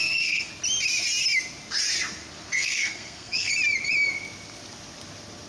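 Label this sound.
animal call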